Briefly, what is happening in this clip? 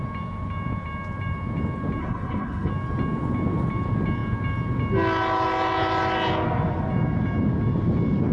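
Grade-crossing bell ringing steadily.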